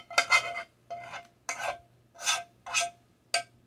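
A spoon scraping the inside of a non-stick saucepan, about seven short strokes at roughly two a second, each with a slight metallic ring from the pan, as cooked paste is scraped out into a bowl.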